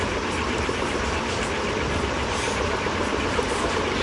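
Steady background noise with a low rumble underneath and no distinct events.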